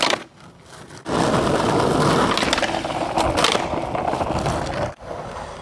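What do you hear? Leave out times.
Skateboard wheels rolling over rough concrete in several runs, broken by sharp clacks of the board popping and landing.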